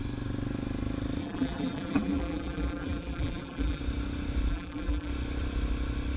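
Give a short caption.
Motorcycle engine running under way with wind rumbling on the microphone.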